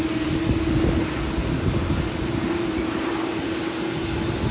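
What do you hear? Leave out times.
Jet engines of a Japan Airlines Boeing 737 on landing.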